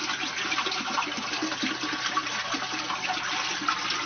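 Steady rush and splash of water falling from a small waterfall into a pool.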